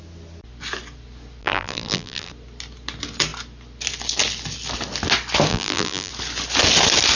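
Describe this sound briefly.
Packaging being torn open and crinkled by hand.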